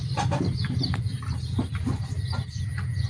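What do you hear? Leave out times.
Outdoor nature ambience of scattered short bird chirps with light clicks and rustles, over a low steady rumble.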